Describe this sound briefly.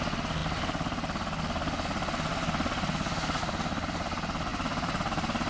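A USAF H-60 Black Hawk-family helicopter running on the ground with its main rotor turning: a loud, steady sound from its twin turboshaft engines, with a fast, even chop from the rotor blades.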